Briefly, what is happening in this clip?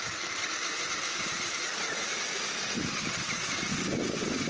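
Radio-controlled crawler's motor and gearbox whining.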